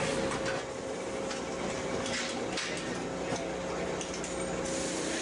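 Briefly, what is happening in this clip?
Trimming press in a metal-stamping shop running with a steady hum while a brass Bronze Star blank is trimmed in the die, with a few sharp clicks and short hisses.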